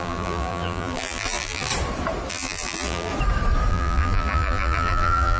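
Belt drive of an all-terrain electric skateboard, the motor pulley slipping on the belt: two short bursts of rapid clattering, about half a second in and near the middle. Then a steady whine with fast ticking. The belt slipping on the motor gear is a common failure of this drive.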